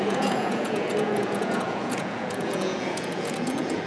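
Dover oildraulic elevator in operation, heard from inside the car: a steady hum and rumble with a few faint clicks.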